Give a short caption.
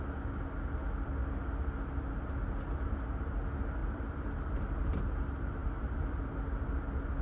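Inside a city bus under way: steady engine drone and road rumble, with a constant hum and a few faint rattles.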